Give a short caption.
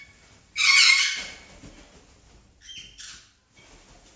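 A parrot screeching.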